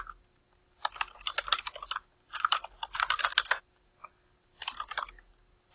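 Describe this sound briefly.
Computer keyboard typing in quick bursts of keystrokes with short pauses between them.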